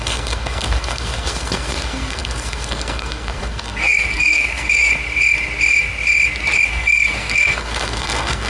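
Soft rustling and handling of a plastic mailer bag. Around the middle comes a run of about nine short, high chirps, evenly spaced at two or three a second and louder than the rustling.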